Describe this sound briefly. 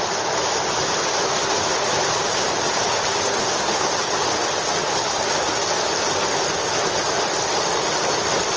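Heavy thunderstorm rain pouring steadily.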